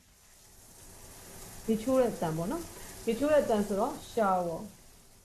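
Shower running: a steady hiss of spraying water that builds up and fades near the end. A person's voice comes over it in three short phrases.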